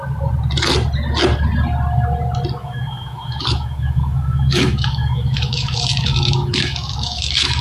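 Putty knife dabbing and scraping thick roof cement onto the roof surface, with several sharp taps and clicks and stretches of scratchy scraping. A steady low hum runs underneath.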